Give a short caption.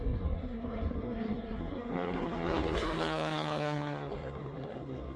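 Four North American Harvard trainers' Pratt & Whitney R-1340 nine-cylinder radial engines and propellers passing low overhead in formation.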